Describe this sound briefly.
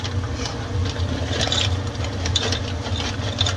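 Sugar syrup bubbling and crackling around pecans in a hot skillet, with irregular ticks and hiss, over the steady hum of a range hood fan.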